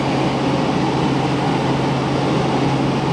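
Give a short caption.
Helicopter engine and rotor noise heard from inside the cabin: a steady drone with a constant low hum.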